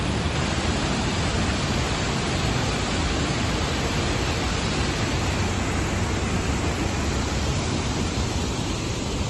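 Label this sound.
waterfall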